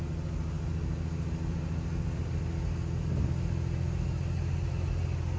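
A Peterbilt semi truck's diesel engine running steadily at highway speed, heard from inside the cab as a low, even drone over road noise.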